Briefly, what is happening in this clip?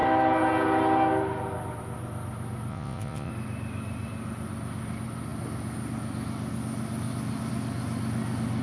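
CSX diesel freight locomotive's air horn sounding a chord in the grade-crossing pattern: long, long, short, long.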